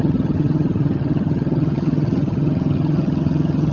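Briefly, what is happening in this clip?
Small motorcycle engine running steadily while riding.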